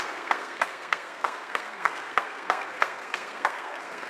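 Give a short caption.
An audience applauding.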